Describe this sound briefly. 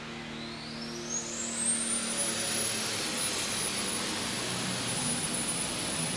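8200 lb diesel super stock pulling tractor under full power.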